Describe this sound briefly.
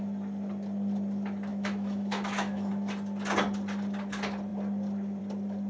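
Beko WM6103 washing machine turning its drum during the cotton pre-wash: a steady motor hum with the clicks and swishes of wet laundry tumbling.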